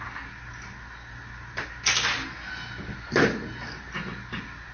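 Hands working a mouse-trap spring mechanism fitted to a plastic arm: a short scrape about two seconds in, then one sharp click about three and a half seconds in, followed by a few faint ticks.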